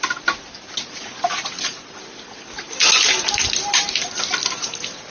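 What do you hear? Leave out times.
Water splashing and dripping onto a wet concrete slab.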